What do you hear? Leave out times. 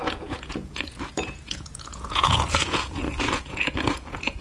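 Close-miked crunching and chewing of a crispy fried Monte Cristo sandwich, a dense run of crisp crackly crunches throughout.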